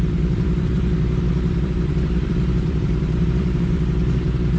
Sound effects > Other mechanisms, engines, machines
clip prätkä (13)
Supersport, Motorcycle, Ducati